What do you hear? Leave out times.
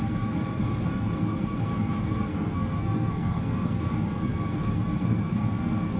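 A Rolls-Royce Trent 800 high-bypass turbofan on a Boeing 777-300 running at climb power after take-off, heard inside the cabin. It makes a steady low rumble, with several steady whining fan tones held level above it.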